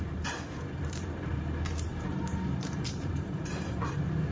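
Fresh betel leaves being torn by hand and dropped into a stainless steel saucepan of water: an irregular scatter of short crisp tearing and rustling snaps, over a low steady hum.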